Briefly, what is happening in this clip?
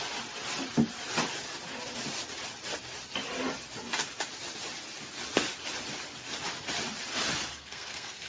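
Clear plastic bag crinkling and rustling as it is handled and an item is pulled out of it, with scattered sharp crackles.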